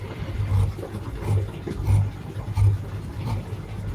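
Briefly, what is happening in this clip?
Large tailor's scissors cutting through blouse fabric on a table.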